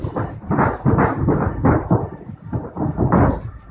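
Light boxing sparring in a ring: boxing gloves hitting and bare feet stamping and shuffling on the ring canvas, a run of irregular dull thuds, a couple of them louder.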